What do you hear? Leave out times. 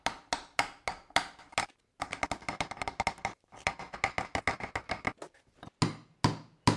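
Metal clinks and clicks as the parts of a restored dividing head are handled and the spindle is fitted into its housing. A few scattered clicks and taps come first.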